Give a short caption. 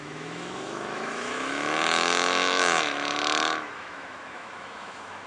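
Mercedes C63 AMG's 6.2-litre V8 accelerating away hard.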